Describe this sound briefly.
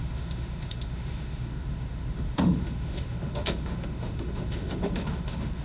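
Scattered clicks and knocks of hand work as a transformer is set onto a boiler's sheet-metal control panel and screwed down with a hand screwdriver, over a steady low hum.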